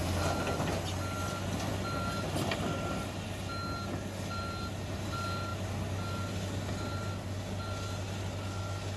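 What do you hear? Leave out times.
Komatsu D85EX bulldozer's diesel engine running under load with a low, steady drone.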